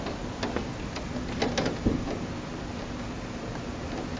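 Irregular ticks of storm raindrops striking a window pane, a few close together in the first two seconds, over a steady background hiss.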